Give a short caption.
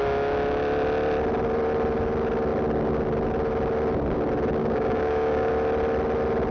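Superbike inline-four engine running at high revs at speed.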